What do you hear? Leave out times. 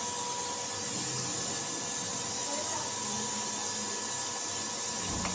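Steady whirring hiss with a faint steady whine from a running induction cooktop's cooling fan and coil.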